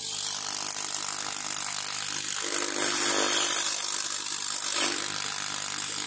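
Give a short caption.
Hot-air rework gun's blower running steadily.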